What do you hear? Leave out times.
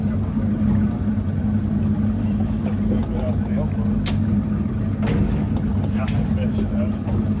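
Boat engine idling steadily, a constant low hum, with scattered short clicks and knocks.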